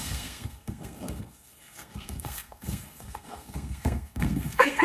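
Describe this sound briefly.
A puppy and a lamb scampering and scuffling on a carpeted wooden floor, paws and small hooves tapping and thudding irregularly.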